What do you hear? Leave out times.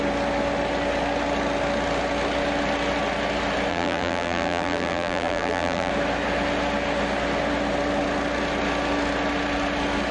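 Engine running steadily with a constant hum, typical of fire apparatus at a fire scene.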